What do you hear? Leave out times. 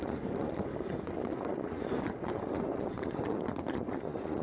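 Wind and road noise on a bicycle-mounted camera's microphone as the bike rides along a street, with a constant light rattling.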